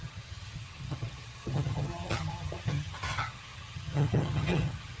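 Chopped vegetables (onion, carrot, peas, celery) frying in a pan with a steady sizzle while being stirred, with a few louder scrapes of the utensil against the pan partway through.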